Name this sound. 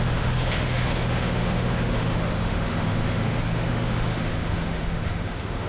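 tractor engine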